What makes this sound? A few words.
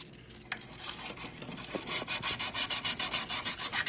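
hand file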